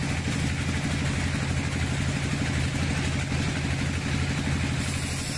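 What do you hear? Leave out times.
Vertical band sawmill running as it saws lengthwise through a curved log: a steady low machine hum under the even hiss of the blade cutting the wood.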